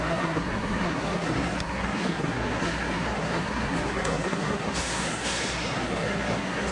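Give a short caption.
Steady, loud machinery drone with a constant low hum inside a rock tunnel under construction.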